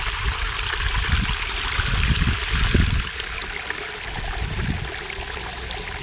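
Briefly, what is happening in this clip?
Water running along a concrete irrigation channel, a steady rushing and trickling sound.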